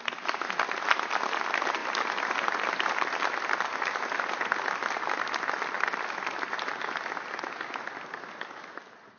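Audience applause in a large hall: many people clapping at once, starting abruptly, holding steady for about eight seconds, then dying away near the end.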